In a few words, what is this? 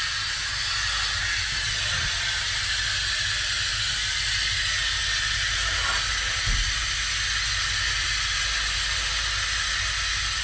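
tap water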